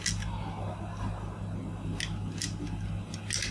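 Sharp plastic clicks, about seven at uneven intervals and three close together near the end, as small plastic pellets are pushed one by one into the feed of a toy M249 drum magazine. A low steady hum runs underneath.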